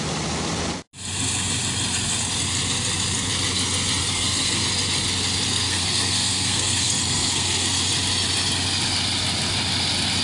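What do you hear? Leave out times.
Sonalika 750 III tractor's diesel engine running a mini combine harvester: a steady engine hum under a loud, even rushing noise from the working machinery.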